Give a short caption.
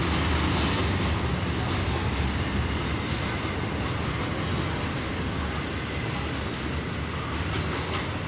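CN intermodal freight train of double-stacked container cars rolling steadily past, a continuous low rumble of wheels on rail, heard through a window pane.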